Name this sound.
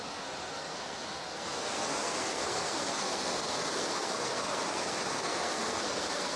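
creek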